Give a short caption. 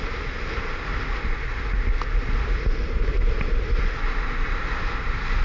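Wind rushing over the camera's microphone during a parachute descent under an open canopy: a steady noisy rumble.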